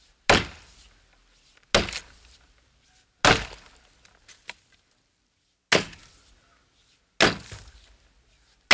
heiligenhaus, kettwiger strasse, äste abschlagen
baum zerteilung mit axt im frühjahr 07, mittags
project: :resonanzen - neanderland - soundmap nrw: social ambiences/ listen to the people - in & outdoor nearfield recordings, listen to the people